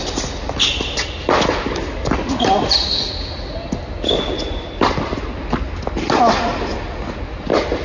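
Tennis rally on an indoor hard court: racquets striking the ball and the ball bouncing, a sharp crack every second or so, each echoing in the hall. Short high squeaks of tennis shoes on the court come between the hits.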